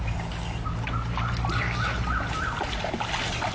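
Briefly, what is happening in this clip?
Birds chirping and calling, with water splashing as a child wades through a shallow stream.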